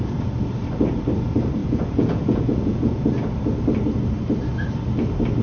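Dry-erase marker writing on a whiteboard: faint, irregular scratchy strokes with a couple of short squeaks near the end, over a steady low room hum.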